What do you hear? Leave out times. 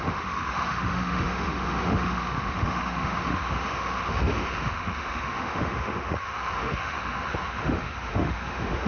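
John Deere 8450 four-wheel-drive tractor's six-cylinder turbo diesel running steadily as the tractor drives slowly away.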